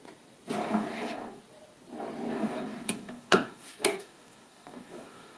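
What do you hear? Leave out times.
Plywood drawers on metal ball-bearing slides rolling open and shut again and again, each run a rumbling slide ending in a knock as the drawer stops.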